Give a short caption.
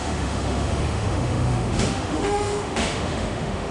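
Busy city-street ambience.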